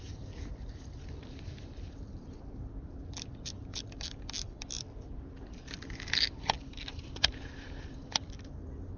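Clicks and taps from a baitcasting reel and rod being handled as a jerkbait is twitched and reeled in, close to the microphone. A quick run of about half a dozen clicks comes a few seconds in, then scattered single clicks, over a low steady rumble.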